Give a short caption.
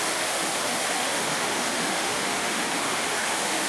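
Small waves breaking and washing up on a sandy beach.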